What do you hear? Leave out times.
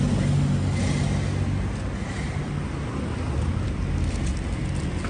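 Street traffic with a vehicle engine running nearby.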